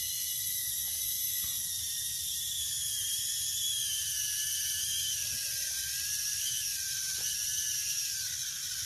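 Small geared electric motor whining steadily as it steers a 3D-printed rover wheel under heavy load, its high pitch wavering and drifting slightly lower near the end. A few faint clicks are heard over it.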